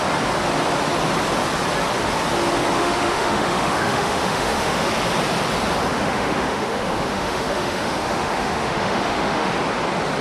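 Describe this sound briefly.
Plaza fountain's falling water, a steady, even rush of splashing.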